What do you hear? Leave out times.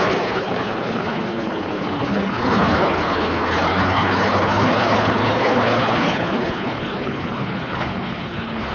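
Heavy trucks' diesel engines running as they pull container trailers, a steady mechanical drone.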